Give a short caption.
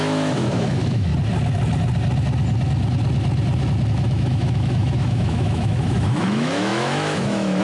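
Rock-bouncer buggy engine at full throttle, held at high revs throughout.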